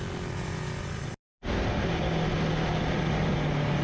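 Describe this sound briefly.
Motorcycle engine running steadily at road speed, mixed with wind and road noise.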